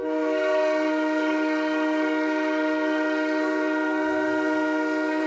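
Tucson Roadrunners' hockey goal horn blowing one long, steady chord of several pitches, starting abruptly right at the beginning: the horn that signals a home goal.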